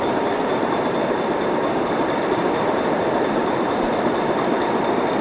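Steady, even train noise from locomotives in a station: the pair of Class 50 diesels standing with their train and an electric locomotive drawing in on the nearer track. No single knock, horn or change in pitch stands out.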